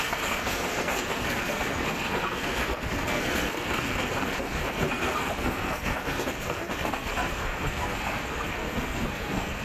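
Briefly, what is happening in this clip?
Passenger train coaches running along the track, heard from an open coach doorway: a steady rumble of wheels on rails with the clickety-clack of rail joints passing under the wheels.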